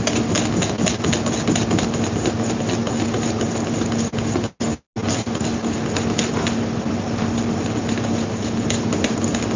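Wire whisk beating batter in a bowl by hand, a fast, continuous run of light clicks and taps over a steady low hum. The sound cuts out for a moment about four and a half seconds in.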